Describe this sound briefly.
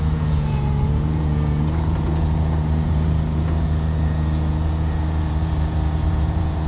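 Baumalight 620D mini skid steer engine running steadily at working throttle while the machine digs into a dirt pile to fill its bucket.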